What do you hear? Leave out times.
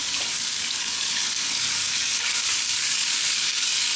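Thinly sliced beef and onion sizzling steadily in a small nonstick pan, with the occasional scrape of chopsticks stirring.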